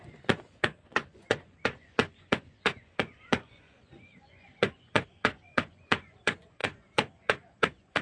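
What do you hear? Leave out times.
A JCB backhoe loader's cylindrical air filter element being knocked over and over to shake out caked dust.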